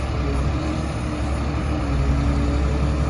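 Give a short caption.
Truck-mounted Bradco 509 backhoe digging, its engine running steadily to drive the hydraulics.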